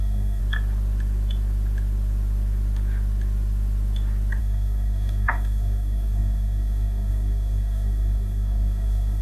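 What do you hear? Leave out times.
Steady low hum under occasional computer mouse clicks.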